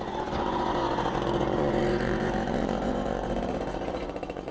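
A small engine running, getting louder toward the middle and then fading away.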